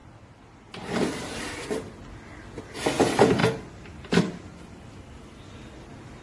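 Tefal Easy Fry & Grill air fryer's basket drawer sliding in its housing in two scraping strokes. It ends with a sharp click as it shuts, about four seconds in.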